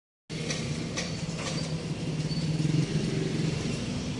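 An engine running steadily at idle amid street traffic noise, with three light clicks in the first second and a half.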